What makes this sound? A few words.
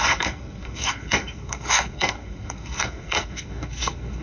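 playing cards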